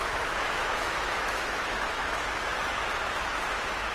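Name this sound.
applause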